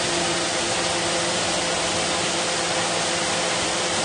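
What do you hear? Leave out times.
Pressure washer jet spraying water onto the bus floor: a continuous, even hiss with a steady low hum under it.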